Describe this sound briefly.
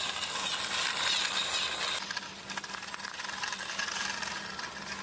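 Plastic toy army jeep pushed by hand along a concrete wall ledge, its hard plastic wheels rolling and grinding on the rough surface. It comes in several long pushes with short breaks between them.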